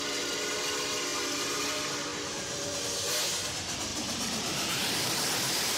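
Santa Fe 3751's steam whistle blowing one long chord, which cuts off about three seconds in. Then the 4-8-4 steam locomotive passes close by, loud with the rush of its exhaust and running gear.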